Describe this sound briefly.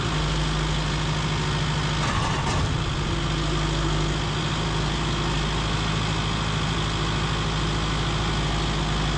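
A work vehicle's engine running steadily at an unchanging speed.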